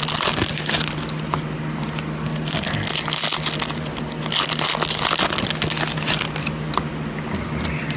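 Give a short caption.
Foil trading-card pack wrappers being torn open and crinkled by hand, in repeated bursts.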